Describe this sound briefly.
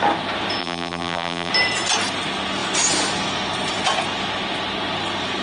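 Steady machine hum.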